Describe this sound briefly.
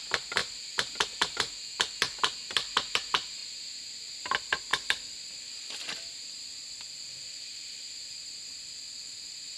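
Steady high-pitched chorus of buzzing insects.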